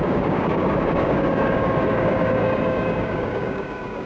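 Helicopter running: a steady engine and rotor noise with a faint whine, gradually fading and dropping slightly in pitch toward the end.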